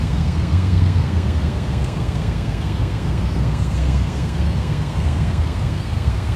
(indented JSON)
{
  "title": "St. Elisabeth Kirchhof II, Wollankstraße, Berlin, Deutschland - St. Elisabeth Kirchhof II, Wollankstraße, Berlin - siren, dripping tap, wind in the trees, birds and airplanes",
  "date": "2012-10-13 11:45:00",
  "description": "St. Elisabeth Kirchhof II, Wollankstraße, Berlin - siren, dripping tap, wind in the trees, birds and airplanes. Although it is relatively quiet in this graveyard, there is literally no place in Soldiner Kiez without aircraft noise from Tegel airport.\n[I used the Hi-MD-recorder Sony MZ-NH900 with external microphone Beyerdynamic MCE 82]\nSt. Elisabeth Kirchhof II, Wollankstraße, Berlin - Sirene, tropfender Wasserhahn, Wind in den Bäumen, Vögel und Flugzeuge. Obwohl es auf dem Friedhof vergleichsweise still ist, gibt es im Soldiner Kiez buchstäblich keinen Ort, der von Fluglärm verschont bleibt.\n[Aufgenommen mit Hi-MD-recorder Sony MZ-NH900 und externem Mikrophon Beyerdynamic MCE 82]",
  "latitude": "52.56",
  "longitude": "13.39",
  "altitude": "45",
  "timezone": "Europe/Berlin"
}